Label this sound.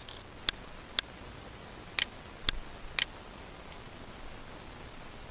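computer mouse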